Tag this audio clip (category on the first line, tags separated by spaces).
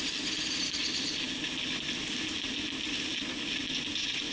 Soundscapes > Nature
natural-soundscape field-recording nature phenological-recording data-to-sound artistic-intervention soundscape alice-holt-forest weather-data